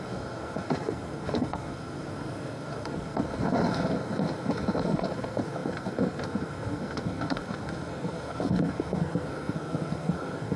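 Scattered light clicks and knocks from handling gear in a small boat, irregular and unrhythmic, with a busier patch of knocks in the middle and a sharper knock near the end.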